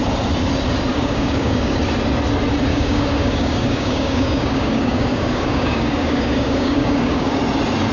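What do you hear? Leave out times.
Freight train cars rolling past: double-stack container cars and trailers on flatcars, making a steady, loud rumble and clatter of steel wheels on rail.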